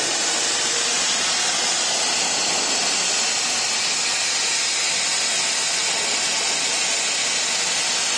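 Plasma arc torch cutting through a steel pipe on a five-axis CNC pipe cutting machine, giving a loud, steady hiss.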